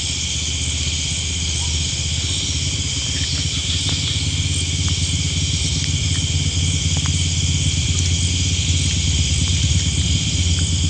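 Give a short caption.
Steady, unbroken chorus of night insects, crickets among them, a continuous high trilling in several pitches, over a low steady rumble.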